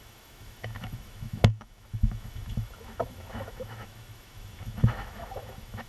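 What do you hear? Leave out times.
Paddle strokes in calm water, with dips and splashes over a low rumble. There are a few sharp knocks.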